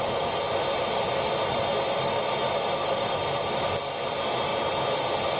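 Steady FM receiver hiss from a VHF amateur transceiver tuned to the CAPE-2 satellite's 145.825 MHz downlink, with no clear voice coming through, over the car's road and engine noise. There is a single click about three and a half seconds in and a brief tone near the end.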